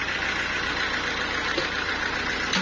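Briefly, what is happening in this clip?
Band sawmill running steadily with its blade not in a cut, with a couple of light metal knocks from the log carriage and clamps.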